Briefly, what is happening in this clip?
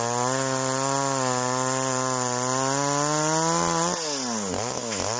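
Two-stroke chainsaw cutting a log.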